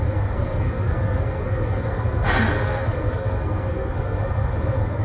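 Steady low hum of background recording noise, with a single breathy sigh about two and a half seconds in and a few faint clicks.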